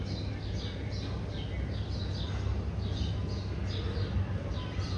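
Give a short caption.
Parrots calling in a tree: a steady stream of short, high calls in quick succession, with a few louder, harsher calls standing out now and then.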